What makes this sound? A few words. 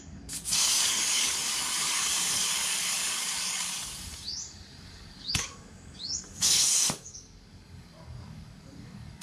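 air hose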